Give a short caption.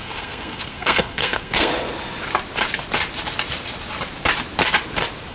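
Goddess Oracle deck cards being shuffled and handled: about a dozen short, sharp card snaps and flicks at irregular intervals.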